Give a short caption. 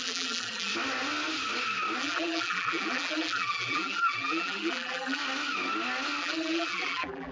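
Suzuki GSX1300R Hayabusa motorcycle inline-four, mounted mid-ship in a small kei car, revving up and down hard through a drift, with tyres squealing. It is mostly heard from inside the cabin.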